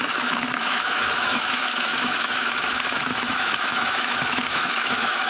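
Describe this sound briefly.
Electric motor of a homemade bucket-style vegetable chopper running steadily with a constant whine and hum, while water spinach stems are dropped in to be chopped for chicken feed.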